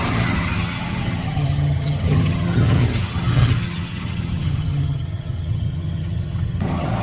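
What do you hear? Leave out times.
Lada Niva 4x4's four-cylinder engine pulling the car along a rough track.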